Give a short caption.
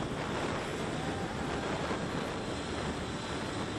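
Wind rushing over a Volantex Ranger 757-3 RC plane in flight, picked up by its onboard camera, with its brushless outrunner motor and propeller running.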